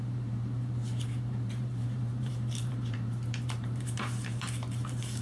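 Foil-lined paper wrapper of a Starburst roll crinkling and crackling as fingers grip and pull at it: scattered crackles that grow denser toward the end, with one sharper crack about four seconds in, over a steady low hum.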